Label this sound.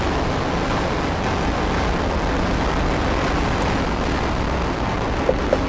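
rocket engine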